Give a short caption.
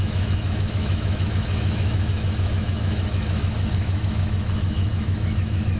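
Steady low engine drone and road noise of a vehicle being driven along a road.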